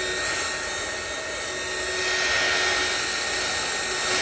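Small craft heat gun running steadily, its blower fan giving a steady whine over a high hiss, as it is swept over wet pigmented epoxy resin to blend the colours.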